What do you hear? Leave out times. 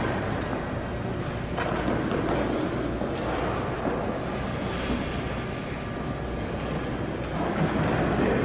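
Figure skate blades gliding and scraping on rink ice, a steady rasping hiss.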